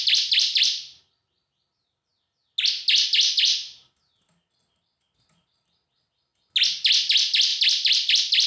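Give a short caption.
Bar-winged prinia (ciblek) singing.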